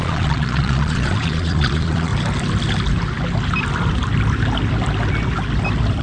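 Water washing and trickling along the hull of a kayak moving through calm river water, with a steady low hum underneath.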